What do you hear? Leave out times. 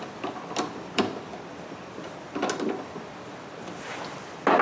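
Keyed drill press chuck being tightened on a twist drill bit by hand: scattered sharp metal clicks and knocks.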